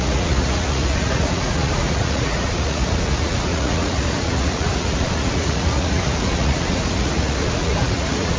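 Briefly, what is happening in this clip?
Niagara's Horseshoe Falls heard close up: a loud, steady, unbroken rush of falling water and spray, heaviest in the low end.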